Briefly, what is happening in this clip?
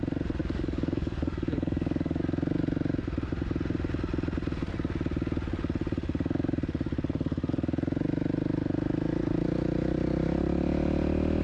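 Dirt bike engine running under way.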